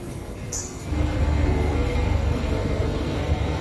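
Singapore MRT North East Line train running, heard from inside the carriage: a steady low rumble comes in about a second in, after a quieter moment with a brief high hiss.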